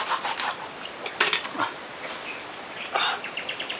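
A knife clicking and scraping against a young coconut on a rock as it is cut open, with a few sharper single knocks, then a quick even run of ticks near the end.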